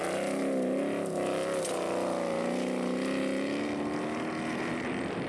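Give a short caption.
Rally cars at speed on a gravel stage, engines revving hard and dropping back through gear changes as they pass, with the rush of tyres on loose gravel.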